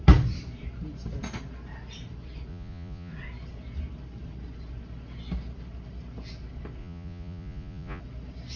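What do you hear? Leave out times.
Kitchen utensil and cookware noise: scattered light clicks and knocks of a wooden spoon and utensils against metal pots.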